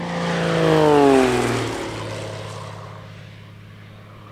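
An aircraft flying past: its engine note swells to a peak about a second in, then drops in pitch as it goes by and fades away into a low hum.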